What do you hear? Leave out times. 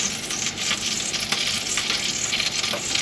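Food frying in a hot pan: a steady sizzle with many small crackles and pops.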